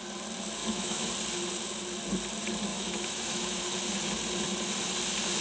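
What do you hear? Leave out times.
Steady drone of a Jaguar XK driving along a street, engine, tyre and wind noise picked up by a camera mounted on the outside of the car's flank.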